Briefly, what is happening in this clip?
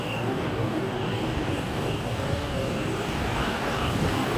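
jDrones HexaMapper hexacopter in flight, its six electric motors and propellers giving a steady whirring drone with a faint whine that wavers slightly in pitch.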